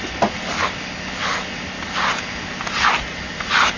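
A grooming brush stroked again and again through a cat's fur: soft, short swishes about every 0.7 seconds, with a small click about half a second in.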